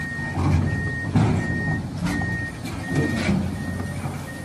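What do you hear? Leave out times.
Komatsu crawler excavators driving onto a lowboy trailer: diesel engine running, steel tracks clanking and knocking.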